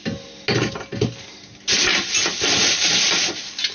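A thin plastic carrier bag rustling and crinkling for about two seconds as an object is pulled out of it, after a few light knocks of items being set down on a workbench in the first second.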